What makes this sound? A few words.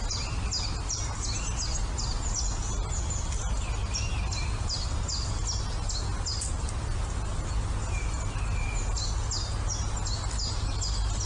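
songbird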